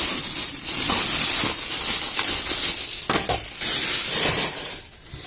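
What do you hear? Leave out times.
Thin plastic shopping bag rustling and crinkling as it is handled.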